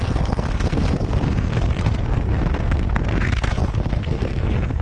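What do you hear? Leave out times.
Heavy wind buffeting on the microphone over the rush of water past the hull of a Tornado racing catamaran sailing at speed, a loud, steady roar.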